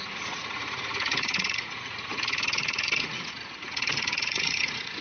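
Massey Ferguson 1035's diesel engine labouring under load, its clatter swelling three times as the throttle is pushed. The tractor is stuck in wet mud with a heavily loaded trailer behind it and is trying to pull free.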